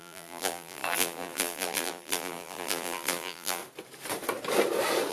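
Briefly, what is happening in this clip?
Old marine plywood being pried and split apart to free its thin wooden strips: a run of sharp cracks and clicks.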